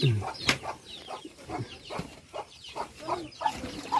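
Chickens clucking, a run of short calls one after another, with one sharp knock about two-thirds of a second in.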